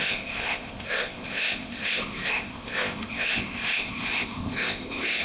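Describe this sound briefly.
HO scale model of a South Australian Railways F class steam tank locomotive running.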